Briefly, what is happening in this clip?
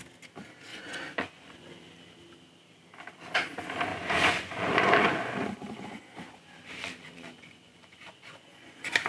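Hard unpainted sculpture-kit pieces being handled and test-fitted. Scattered clicks and taps of parts knocking against each other, with stretches of rubbing and scraping.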